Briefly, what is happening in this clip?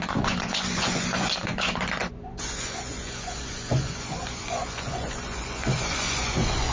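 Aerosol spray paint can hissing in a series of bursts with short breaks between them, spraying paint onto a metal guitar pedal enclosure.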